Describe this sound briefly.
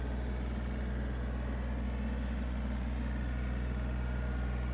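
John Deere 3032E compact tractor's diesel engine running steadily, driving a 15 kW Winco PTO generator through its PTO driveline: a constant low drone with a faint steady hum above it.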